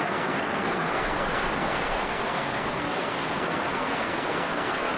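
Small mountain stream running over rocks: a steady, even rushing of water.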